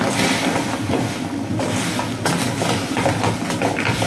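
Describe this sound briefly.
Crab pieces sizzling in a steel kadai while a wooden spatula stirs them.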